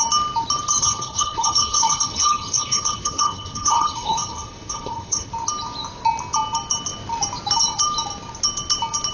Duruelo de la Sierra, Soria, Spain - Castroviejo
Paisagem sonora de Castroviejo em Duruelo de la Sierra. Mapa Sonoro do Rio Douro. Castoviejo in Duruelo de La Sierra, Soria, Spain. Douro River Sound Map.
10 May 2013